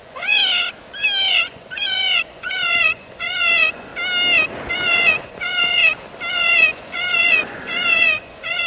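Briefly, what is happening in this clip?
A predator call sounding a distress cry over and over.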